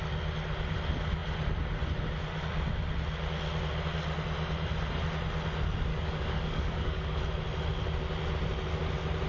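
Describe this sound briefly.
John Deere 8530 tractor's six-cylinder diesel engine running steadily under the heavy pull of a seven-furrow plough working through the soil.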